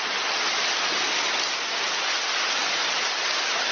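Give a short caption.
Heavy tropical storm rain pouring steadily on leaves and paving, a dense, even hiss that holds at one level.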